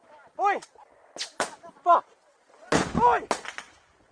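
Gunfire in a firefight: about half a dozen sharp shots, scattered at first, the loudest about three seconds in, followed by a quick cluster of cracks.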